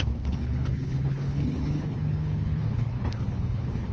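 A low, steady engine rumble with a faint hum that drifts slightly in pitch, and a couple of small clicks.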